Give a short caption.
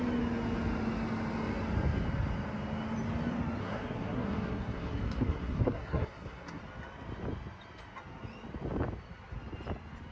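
Claas Axion 930 tractor's six-cylinder diesel engine pulling a plough under load through heavy soil. It grows louder as the tractor draws close and passes.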